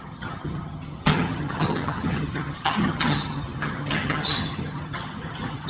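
Table tennis rally: the ball clicking off the bats and the table, a hit about every half second, starting about a second in, with the echo of a large hall.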